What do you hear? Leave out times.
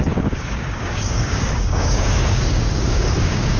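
Wind rushing and buffeting on the camera's microphone at speed-flying airspeed, loud and steady.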